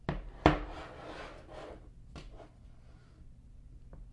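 A 15-inch MacBook Air's aluminium body set down on a wooden desk: two knocks less than half a second apart, the second the louder, then about a second of rubbing as it slides on the wood, and a few light taps later as hands square it up.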